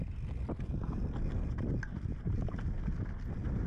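Mountain bike riding down a rocky dirt slope: tyres crunching over loose stones and the bike rattling with quick knocks over the bumps, over a low wind rumble on the microphone.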